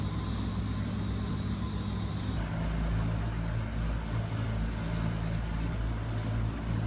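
Motorboat engine running at speed, a steady low hum under the rush of wind and water. The higher hiss drops away abruptly about two and a half seconds in.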